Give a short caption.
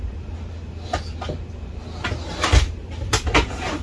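A plywood drawer being worked onto metal drawer slides: faint clicks and rattles.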